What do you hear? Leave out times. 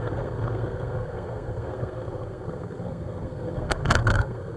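Steady rumble of wind and road vibration on a camera mounted on a moving road bike's handlebars.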